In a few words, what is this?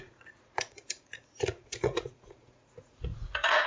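stand mixer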